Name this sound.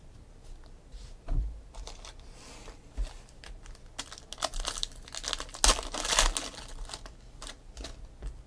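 foil wrapper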